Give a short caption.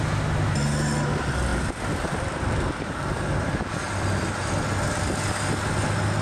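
Street and traffic noise, loud and steady.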